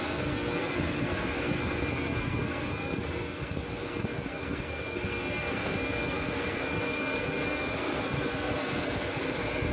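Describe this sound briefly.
Hydraulic power unit running steadily, with a constant hum, as the telescopic cylinder moves the raised dump body.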